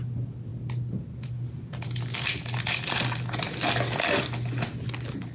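A Panini Prizm basketball card pack's wrapper being torn open and crinkled by hand: a string of sharp crackles and rustles, loudest about halfway through and again near three-quarters of the way.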